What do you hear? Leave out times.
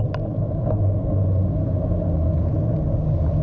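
Steady rumble of a bicycle being ridden, with a low hum that slowly rises and falls in pitch and scattered sharp clicks and rattles.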